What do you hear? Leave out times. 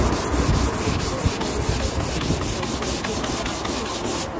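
Hand sanding with a sanding block on the primed alloy body panel of a Land Rover 109.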